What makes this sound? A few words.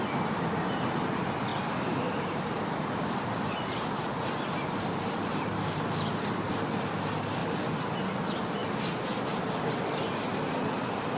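paintbrush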